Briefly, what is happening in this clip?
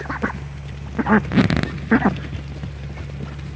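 A flock of white domestic ducks quacking while they feed, in short scattered bursts.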